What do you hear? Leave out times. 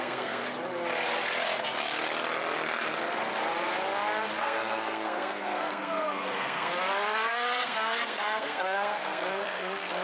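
Several four-cylinder bomber race cars' engines racing together, revving up and down as they go through the turns. The pitch keeps rising and falling as the cars pass.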